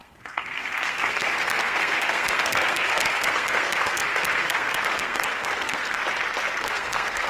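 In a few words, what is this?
audience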